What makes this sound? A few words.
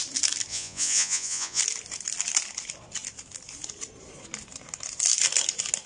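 foil wrapper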